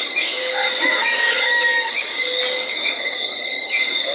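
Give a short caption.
Domestic mother hen clucking to her chicks in short, repeated low calls, over a steady high insect drone.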